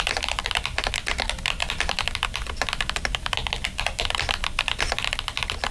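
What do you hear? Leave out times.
Fast typing on a Royal Kludge RKG68 mechanical keyboard with linear KTT Red Wine switches lubed with Super Lube and Aifei doubleshot ABS keycaps: a dense stream of keystrokes.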